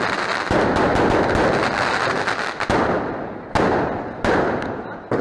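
Fireworks going off: a dense run of rapid crackling pops, broken by several louder bangs that each trail off in an echo.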